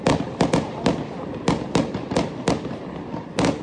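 Aerial fireworks bursting: an irregular string of sharp bangs, about a dozen in four seconds, several coming close together near the end.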